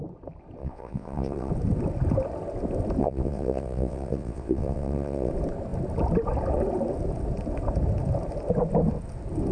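Underwater noise picked up by a submerged camera while snorkeling: a continuous low rumble of moving water with dense crackling and ticking. It drops away briefly near the start, then builds back.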